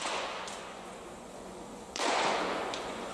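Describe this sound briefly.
Baseball bats cracking against balls in batting practice: four sharp hits.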